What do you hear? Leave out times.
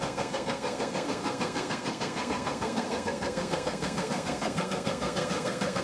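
GWR Manor-class 4-6-0 steam locomotive 7822 working hard as it approaches and passes close by, with rapid, even exhaust beats that dull and drop in pitch as it goes past.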